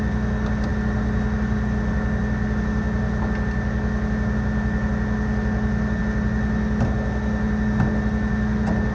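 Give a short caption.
Fire engine's engine running steadily to drive the pump feeding the hose line: an even, unchanging drone with a steady high whine above it and a few faint knocks.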